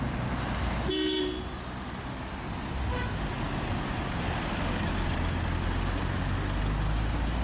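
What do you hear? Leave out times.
Traffic on a hairpin bend of a mountain ghat road: car, motorcycle and bus engines passing, with several short horn toots.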